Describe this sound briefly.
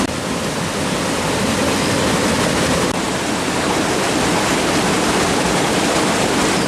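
Steady rushing of a waterfall, a dense even hiss of falling water.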